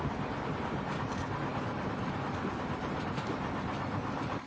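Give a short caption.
Engine of an old Fiat railcar running.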